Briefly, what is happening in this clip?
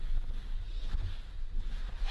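Footsteps on a debris-strewn floor: irregular steps, scuffs and crunches. Under them runs a steady low rumble from a handheld camera being carried.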